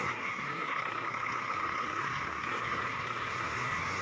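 Swaraj 855 tractor's diesel engine running steadily under load while hauling a loaded trolley over soft field ground. Its low note grows stronger near the end.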